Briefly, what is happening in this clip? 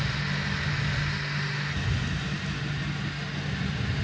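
3D printer running mid-print: a steady hum and whir from its fans and stepper motors.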